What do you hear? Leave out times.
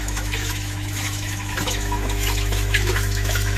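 Topas 8 septic station running.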